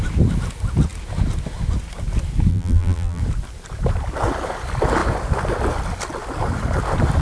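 Wind buffeting the microphone in an open fishing boat, an uneven low rumble, with water splashing and washing around the boat that grows rougher about halfway through.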